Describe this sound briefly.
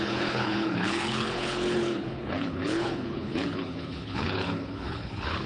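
Monster truck's supercharged V8 engine revving hard, its pitch climbing and falling again and again as the throttle is worked, with many sharp bangs and clatters from the truck hitting the dirt.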